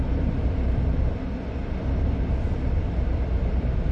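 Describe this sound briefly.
Ship's machinery running with a steady low drone.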